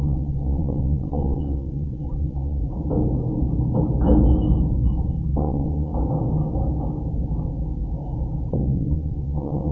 Grand Glaize Bridge, Valley Park, Missouri, USA - Grand Glaize Bridge
Recording from geophone attached to metal fitting of fence to bridge over Grand Glaize Creek.
Missouri, United States, 8 August 2021, ~15:00